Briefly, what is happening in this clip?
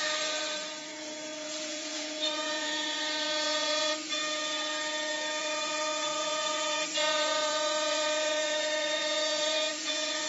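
CNC router spindle running with a steady whine as its bit mills a curved MDF cabinet-door part in swept passes.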